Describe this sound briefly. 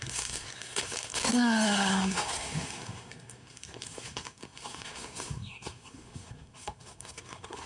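A small cardboard box of washi tape rolls being handled and worked open by hand: paper and cardboard crinkling, scraping and clicking.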